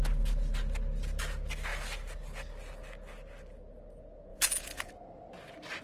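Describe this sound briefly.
A low rumbling drone fading away, with scattered crackles and clicks over it.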